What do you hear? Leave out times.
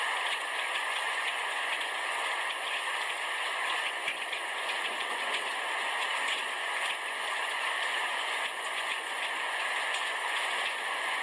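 Heavy rain shower falling on a roof: a steady, dense hiss of many drops that does not let up.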